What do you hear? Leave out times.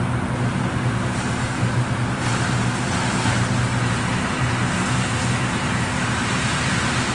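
Heavy diesel truck engine running steadily, with a few faint clanks of scrap metal now and then.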